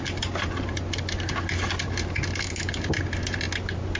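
A pry tool clicking and scraping against a handheld multimeter's plastic case as it prises at the case's little plastic tabs: many small, irregular clicks.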